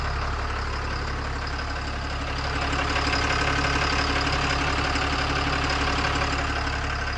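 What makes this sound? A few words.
truck engine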